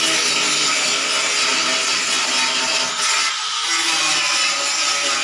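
Air-fed paint spray gun hissing steadily as it sprays a metal gate, over a steady motor hum, easing off briefly about three seconds in.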